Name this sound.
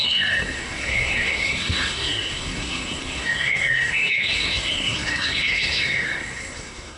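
songbird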